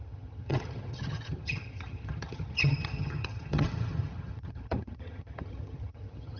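Table tennis rally: the ball cracking off the rackets and bouncing on the table, with the loudest hits about a second apart and lighter ticks in between.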